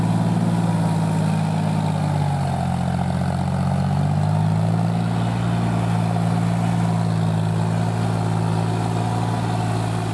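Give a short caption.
John Deere 5045D's three-cylinder diesel engine running steadily under load as the tractor drives a PTO rotavator through flooded rice-field mud.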